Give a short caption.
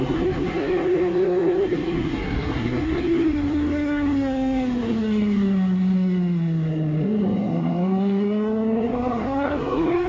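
Racing motorcycle engine at high revs heard from onboard, its note held high for long stretches.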